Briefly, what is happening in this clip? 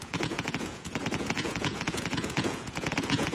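Aerial fireworks going off.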